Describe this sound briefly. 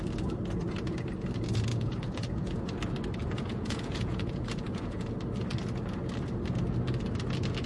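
Vehicle driving, heard from inside the cabin: a steady low road-and-engine rumble with many faint ticks scattered through it.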